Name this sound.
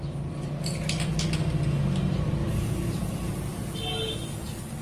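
spray can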